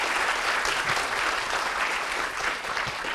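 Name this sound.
audience applause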